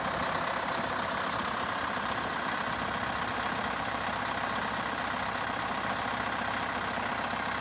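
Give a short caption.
Scania Super 50 truck's diesel engine running steadily, powering the aerial lift's hydraulics as the boom is raised.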